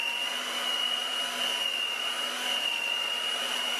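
Electric mixer running steadily at speed, a constant high motor whine as its beaters churn a thick cream cheese, sugar and coconut mixture.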